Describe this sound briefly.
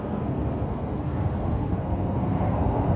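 Steady roar of highway traffic, an even rushing noise without separate events.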